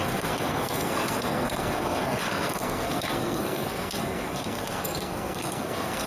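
Rustling, with light metal clinks of a bridle's bit and buckles, as the bridle is slipped off over a young horse's ears.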